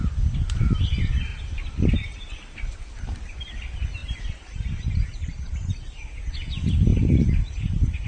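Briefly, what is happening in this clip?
Small birds chirping over and over in a rural outdoor setting, with intermittent low rumbling surges that come and go throughout.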